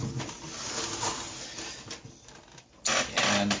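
A desktop PC tower being turned around on a wooden desk, with a short rough scraping noise about three seconds in as the case slides on the desktop.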